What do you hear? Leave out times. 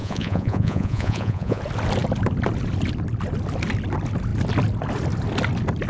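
Choppy water slapping and splashing irregularly against the bow of a sea kayak under way, over a steady low rumble of wind on the microphone.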